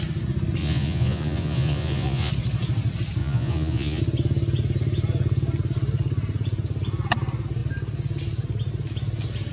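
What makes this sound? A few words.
engine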